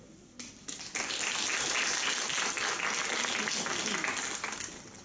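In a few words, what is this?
applause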